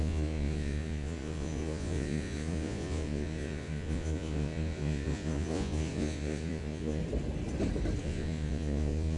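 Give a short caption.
Freight train of tank cars and boxcars passing at close range: steel wheels rolling over the rails in a steady heavy rumble, with a few sharp clicks.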